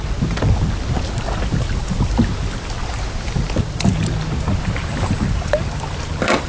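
Wind rumbling on the microphone, with scattered small clicks and knocks from handling and one sharp, loud click near the end. A faint low hum sits under it in the second half.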